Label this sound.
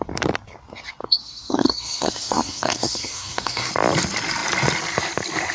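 running water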